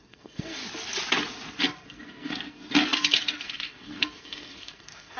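A wet nylon cast net being handled over loose stone gravel: scraping, crunching and rustling in short irregular bursts.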